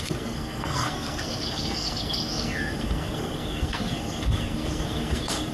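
Birds singing in woodland: quick chirps and twittering notes, one sliding downward, over a faint steady background hum. A sharp click right at the start and a couple of knocks later cut through.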